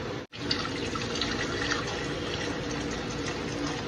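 Beef stock pouring in a steady stream into a frying pan of sautéed vegetables and reduced red wine, after a brief cut-out about half a second in.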